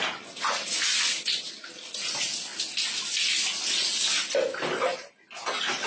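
Bucket bath: water scooped with a plastic dipper and poured over a person, splashing onto a tiled floor in several pours.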